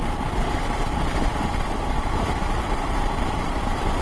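Royal Enfield Himalayan single-cylinder motorcycle cruising at highway speed, a steady engine drone buried in heavy wind rumble on the rider's microphone.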